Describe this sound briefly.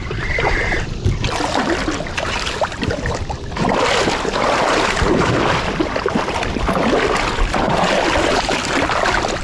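Water splashing and sloshing around a fishing kayak as a hooked smallmouth bass thrashes at the surface while it is fought and landed, with irregular bursts of splashing.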